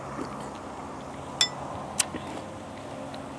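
Tableware clinking during a meal of pho: two sharp clinks, a little over half a second apart, near the middle, the first ringing briefly, over soft steady background noise.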